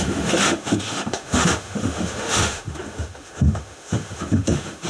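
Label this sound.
hammer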